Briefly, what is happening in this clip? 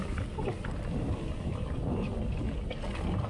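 Mountain bike rolling down a dirt singletrack: steady rumble of wind on the microphone and tyres on dirt, with frequent sharp clicks and rattles from the bike.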